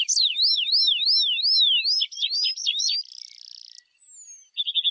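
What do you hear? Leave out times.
Tree pipit singing: phrases of fast trills and series of repeated high notes, many sliding downward.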